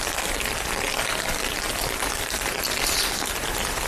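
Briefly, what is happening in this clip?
Steady rain: a constant patter of raindrops with many small, irregular drop ticks close to the microphone.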